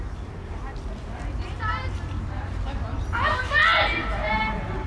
henriettenpark, leipzig lindenau.
jugendliche beim spielen im henriettenpark, dazu fahrradfahrer & passanten.